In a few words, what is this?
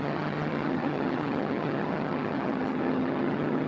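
train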